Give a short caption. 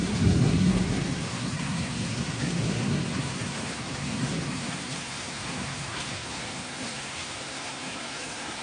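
Heavy rain falling steadily in a thunderstorm.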